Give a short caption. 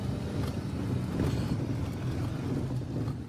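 Pickup truck driving on a dirt track, heard from inside the cab.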